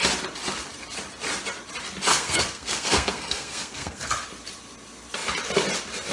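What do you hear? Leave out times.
Goods being packed by hand into a cardboard box: irregular knocks, thuds and rustling of packages against the cardboard.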